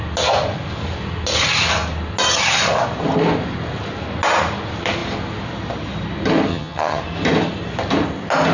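A spatula scraping and knocking against a metal bowl in irregular strokes as firm, fridge-cold malai (milk cream) is beaten by hand to churn it into butter.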